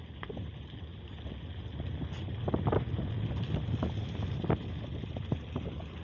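Mountain bike rolling over a rough trail: a low rumble from the tyres and frame, with scattered knocks and rattles from the bike jolting over bumps.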